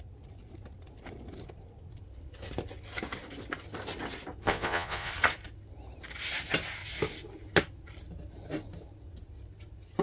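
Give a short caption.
Thin black walnut wood veneer sheet rustling as it is handled and flexed.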